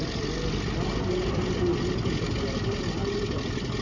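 Vintage aircraft's radial engine idling steadily.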